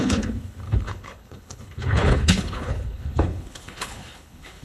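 Kitchen cabinet doors and drawers under a sink being opened and shut, a series of knocks and clatters that is busiest about one and a half to two and a half seconds in and dies down near the end.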